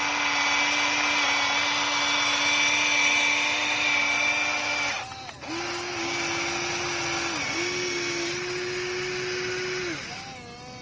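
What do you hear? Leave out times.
Electric motors of a remote-control model excavator whining steadily as it digs, stopping and restarting at a slightly different pitch each time a new movement starts.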